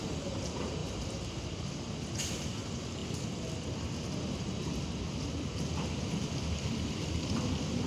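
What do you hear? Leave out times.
Steady rain on wet pavement, with the low rumble of a city tram passing.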